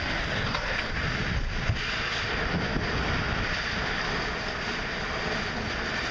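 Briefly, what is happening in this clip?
Violent tornado winds blowing hard: a loud, steady rush of wind and storm noise, with no letup, battering the microphone.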